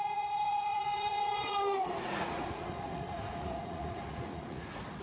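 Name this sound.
train horn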